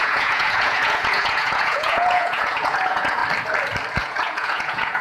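Crowd applauding, a dense clatter of many hands clapping, with voices calling out over it.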